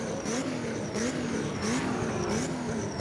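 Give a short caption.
Drift cars sliding in tyre smoke.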